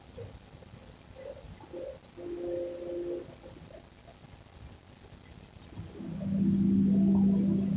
Soundscapes > Indoors
Night moaning. Netflix and Chills up stairs.
Little recording i made with my girl, good for cuckold games and themes. Simulating having sex up stairs, audio boosted. She got little bored at the end if the movie
female, moan, moaning, orgasm, sex